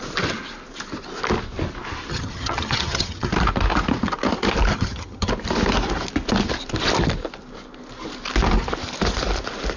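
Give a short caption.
Rummaging through boxes of household belongings: irregular knocks and thunks of objects being picked up, moved and set down, with some crinkling of packing.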